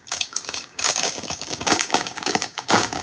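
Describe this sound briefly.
Wrapper of a Topps 2022 Series 2 baseball card pack crinkling and crackling as it is handled and torn open.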